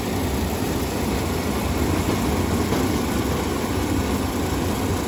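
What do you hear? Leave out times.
Kubota ER470 combine harvester running steadily as it harvests rice, its diesel engine and threshing machinery making a constant mechanical drone.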